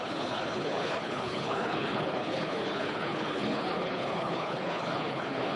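Steady babble of many voices from an exhibition hall crowd, with no single voice standing out.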